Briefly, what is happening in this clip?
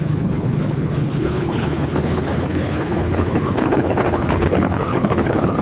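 Wind rushing over the microphone of a moving motorcycle, with the motorcycle's engine running underneath as a steady drone.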